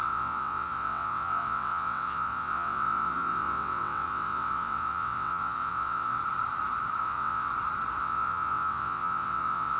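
Massed chorus of Brood II periodical cicadas (Magicicada): a loud, steady drone held at one pitch without let-up.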